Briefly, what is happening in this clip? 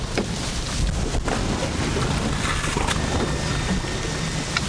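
Yamaha 60 outboard motor running under way, with wind on the microphone.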